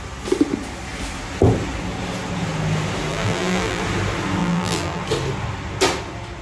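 Kitchen handling knocks as a glass salt jar is put away: one sharp knock a little under two seconds in, with lighter knocks and clicks before and after, like a cupboard door and things set on the counter.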